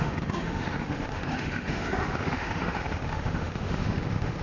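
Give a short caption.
Steady rumble of dense city traffic, car and motorcycle engines idling and creeping along, heard from inside a car.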